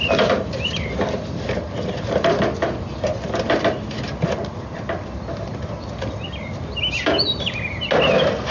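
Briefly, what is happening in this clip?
Birds chirping again and again, over a wood fire crackling in a metal fire pit, with scattered sharp pops.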